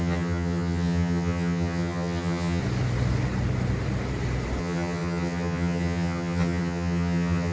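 Yamaha four-stroke outboard motor running steadily with the boat underway at speed, a constant low engine hum under a loud rush of wind and water from the wake.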